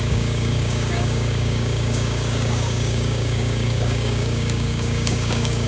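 A steady low droning hum with a fast, even pulse in it, and a single low thump about a third of a second in.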